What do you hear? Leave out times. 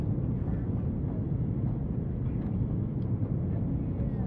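Steady low drone of an Airbus A330-300 airliner's engines and airflow heard inside the passenger cabin during the approach to landing, unchanging throughout.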